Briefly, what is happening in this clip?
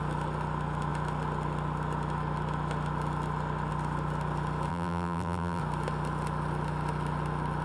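Stick-welding arc on a 7018 electrode crackling steadily as a fillet weld is run, over the steady running of the Lincoln Ranger engine-driven welder's engine.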